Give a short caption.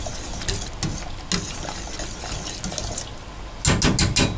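Wire whisk stirring a thick brown sauce in a stainless steel pot to dissolve the sugar: a steady swishing with light clicks of metal on metal.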